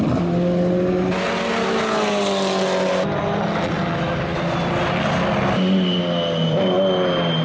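Lynk & Co 03 TCR touring car's 2.0-litre turbocharged four-cylinder engine running hard on track, its note climbing in pitch as it accelerates, changing abruptly a few times. A thin, steady high whine sits over the engine in the last couple of seconds.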